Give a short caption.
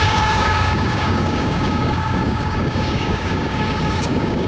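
Loaded coal train's hopper cars rolling past, a steady rumble and rail clatter.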